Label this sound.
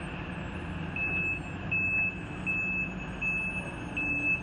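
reverse alarm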